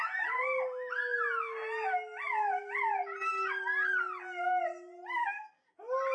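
Dogs howling together with a small child: one long, slowly falling howl runs under a chorus of higher, wavering howls and yips. All of it breaks off briefly about five and a half seconds in and then starts up again.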